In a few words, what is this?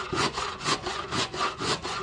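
hand saw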